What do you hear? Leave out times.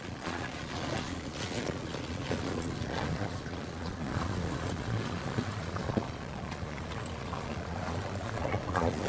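Toyota 4Runner's engine running low and steady as it crawls an off-road trail, with scattered knocks and clunks throughout.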